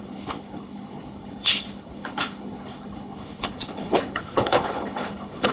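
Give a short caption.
Handling of an electrical plug and extension cord.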